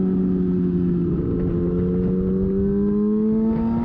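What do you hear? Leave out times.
Race motorcycle engine heard onboard at speed.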